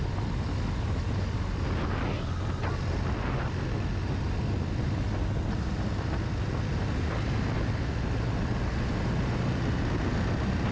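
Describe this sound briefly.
Motorcycle engine running at road speed, mixed with steady wind and road noise on the bike-mounted camera's microphone.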